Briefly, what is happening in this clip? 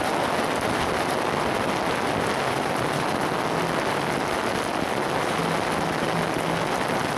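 Heavy rain pouring down onto a flooded street, a dense, steady hiss with no letup.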